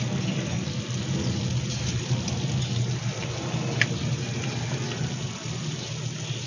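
A wok of green beans and glass noodles simmering in broth on the stove: steady bubbling with a low, even rumble underneath and a few faint small pops.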